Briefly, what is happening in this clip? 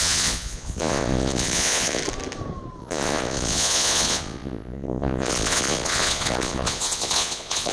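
New Year's fireworks going off: a series of loud bangs.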